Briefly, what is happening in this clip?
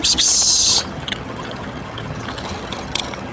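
Cats eating dry kibble from a tray: scattered small crunching clicks of chewing.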